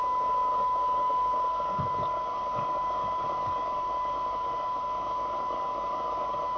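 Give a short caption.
Mustang 3000 FM CB radio's speaker giving a steady test tone with a hiss behind it, as the receiver picks up the signal generator during alignment. The IF transformer coil being tuned has a broken core.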